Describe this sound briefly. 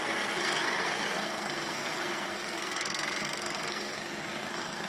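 Steady, loud mechanical din from construction machinery.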